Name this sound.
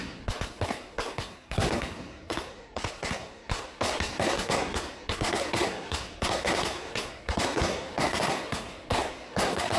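firework cake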